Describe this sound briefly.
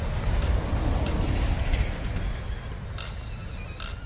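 Wind rumbling on the microphone, with a faint whine from the FTX Ravine RC crawler's electric motor as it drives off along the dirt path.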